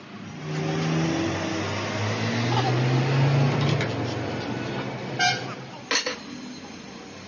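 Steady rushing workshop noise with voices under it, then two ringing metal clanks under a second apart about two-thirds of the way through.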